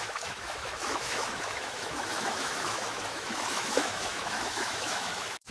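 Water rushing and splashing along the hull of a sailboat under way, a steady hiss. It breaks off for a moment near the end.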